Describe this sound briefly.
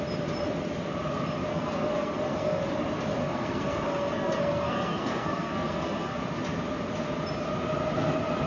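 Light rail car running along the track, heard from inside the car.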